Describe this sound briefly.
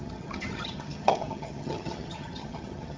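Milk squirting and splashing into a stainless steel pail as a cow is milked by hand: a steady liquid hiss with a few faint clicks.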